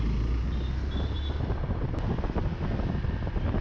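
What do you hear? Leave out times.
Hero XPulse 200 motorcycle's single-cylinder engine running steadily during a ride, under heavy wind rumble on the camera mic, with scattered knocks and rattles.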